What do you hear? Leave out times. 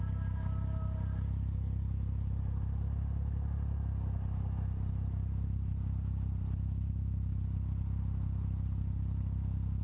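BMW 135i's turbocharged inline-six idling through a Berk full sport exhaust with catless downpipes: a loud, steady low drone that holds one pitch.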